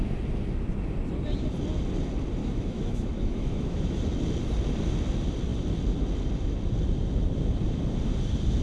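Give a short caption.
Airflow buffeting the camera's microphone in flight under a paraglider, a loud, steady, low rumbling rush of wind noise.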